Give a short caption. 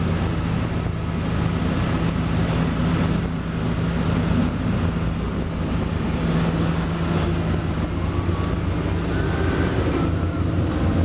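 Steady low hum of a ship's machinery aboard a schooner, under wind noise buffeting the microphone.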